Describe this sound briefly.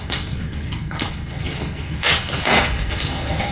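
Unpacking a boxed dog-bowl stand: quiet handling of cardboard and plastic wrap, with a few sharp clicks and knocks.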